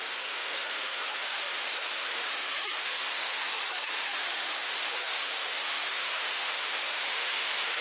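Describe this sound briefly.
Steady rushing of a nearby waterfall.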